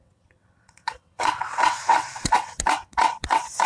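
Kitchen knife slicing through a peeled beetroot onto a wooden cutting board. Starting about a second in, it makes an even run of sharp chops, about three a second.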